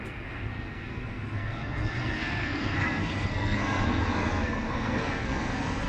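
Jet engines of an easyJet Airbus A320-family airliner passing low overhead, a steady rumble with a whining tone that grows louder about one and a half seconds in.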